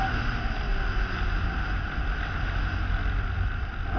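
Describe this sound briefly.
Electric motor and propeller of an RC flying wing, heard from a camera taped to the wing, with wind rushing past.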